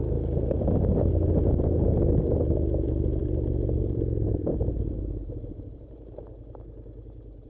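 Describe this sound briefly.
Honda NC700 parallel-twin motorcycle engine pulling along a gravel track, its pitch rising and falling with the throttle, with stones rattling and crunching under the tyres.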